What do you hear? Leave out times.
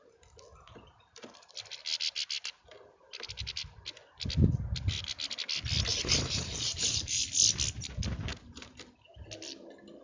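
Finches scrabbling and pecking in a pile of sunflower seeds close to the microphone: seeds rustling and clicking.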